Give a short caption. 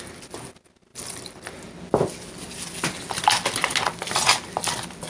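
Metal spoon stirring gram-flour batter in a ceramic bowl: quick repeated scrapes and clicks of the spoon against the bowl, with plastic gloves crinkling.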